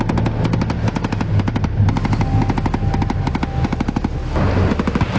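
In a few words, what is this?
gunfire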